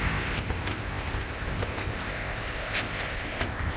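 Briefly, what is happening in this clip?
Steady rain falling on a wet street, with scattered sharp drop ticks close to the microphone. Under it runs the low rumble of traffic on the wet road.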